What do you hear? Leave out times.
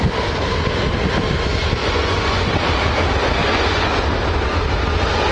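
Airbus A330 jet engines running at high power as the airliner rolls down the runway.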